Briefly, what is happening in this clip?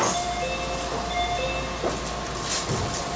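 Meitetsu 6000-series electric train standing at a platform with its doors closing.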